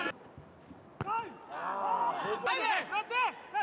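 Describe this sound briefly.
Footballers shouting to each other during a training game, in several loud bursts, with the sharp thuds of a football being kicked and passed scattered between them.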